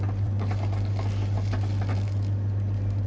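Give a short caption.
Clams, garlic and olive oil sizzling in a stainless steel sauté pan over a gas burner, a dense patter of small pops and spits just after their cooking juice has gone in. A steady low hum runs underneath.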